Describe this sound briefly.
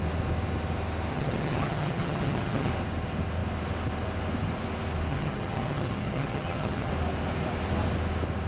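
A passenger ferry's engine running steadily under way, a constant low hum with a steady thin whine above it, over an even rush of wind and water.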